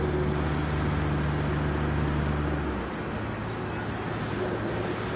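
A boat's engine running steadily at low revs, a low even drone whose note changes about halfway through.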